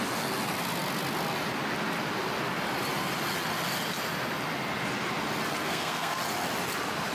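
Steady road traffic noise from the surrounding city streets.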